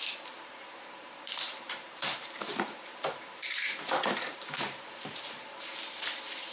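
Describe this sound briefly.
Cardboard box being cut open with a box cutter and handled: irregular clicks, knocks and short scraping, slicing swishes as the seals are cut and the box is turned over and its lid worked loose.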